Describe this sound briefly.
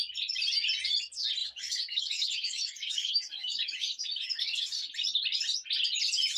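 A flock of European goldfinches chirping and twittering.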